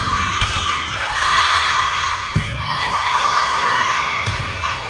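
Crowd of young voices cheering and shouting together, with a few thuds (about two seconds apart) under the cheering.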